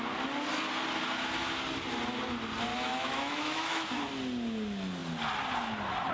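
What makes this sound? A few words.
drift car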